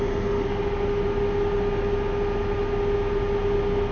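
Steady background hum holding one pitch over a constant hiss.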